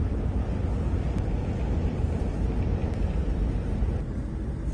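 Steady low rumble of a car driving along a highway, road and wind noise heard from the moving vehicle.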